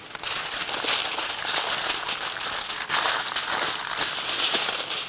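Aluminium foil crinkling and rustling as gloved hands fold it and press it tight around a pork shoulder, with one sharper crinkle near the end.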